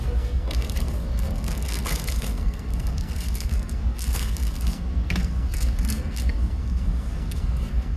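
A plastic sandwich wrapper crinkling and crackling in fits as it is torn open and pulled off, from about half a second in until near the end. Underneath is the ship's steady low engine hum.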